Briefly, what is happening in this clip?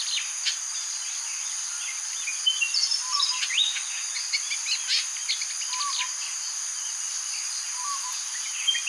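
Birds giving short chirps and calls, scattered and in bunches, over a steady high-pitched insect drone.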